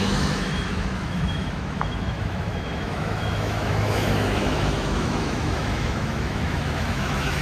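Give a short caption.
City road traffic.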